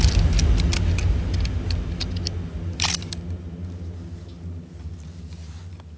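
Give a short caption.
Echo of a rifle shot rolling away through the timber.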